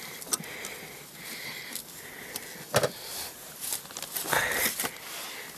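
Close handling noises while unhooking a fish from a landing net: soft breathing and sniffing in a steady rhythm, a single sharp knock about halfway, then a louder rustle near the end as the fish is lifted out.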